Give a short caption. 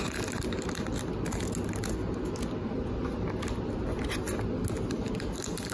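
Trading-card pack wrappers being torn open and crinkled by hand: a dense run of sharp crackles and rips with a few brief lulls.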